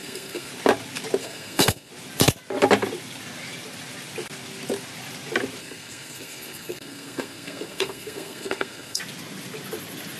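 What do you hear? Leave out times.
Pneumatic brad nailer firing into pine frame joints: about ten sharp shots, mostly in quick pairs, with a short noisy burst among the early ones.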